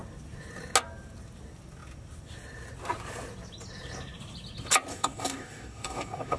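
Channel-lock pliers working a rust-seized snap ring on a CV axle carrier bearing: sharp metal clicks and scrapes with a brief ring, a few at first and then a quick string of them in the last three seconds.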